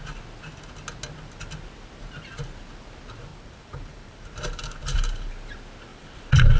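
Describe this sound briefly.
Sulphur-crested cockatoos and a crimson rosella pecking and scraping at seed in a metal feeding dish.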